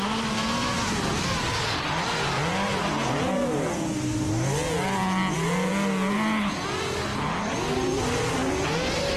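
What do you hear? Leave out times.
Mk II Ford Escort race cars' engines running hard on track, the pitch climbing, holding and dropping back again and again as the drivers work through the gears and corners.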